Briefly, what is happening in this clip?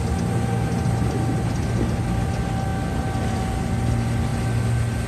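John Deere 7720 Turbo combine running under load while harvesting: a steady engine hum and rumble with several held whining tones from the threshing machinery.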